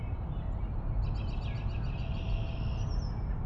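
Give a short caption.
Outdoor ambience.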